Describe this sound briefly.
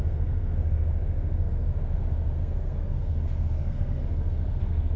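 Steady low engine rumble heard from inside a lorry cab as it idles and creeps forward in a traffic queue.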